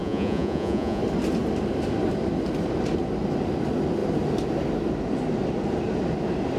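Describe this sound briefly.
Stockholm metro C14 train car running steadily between stations, heard from inside: a continuous dense rumble of wheels on rail.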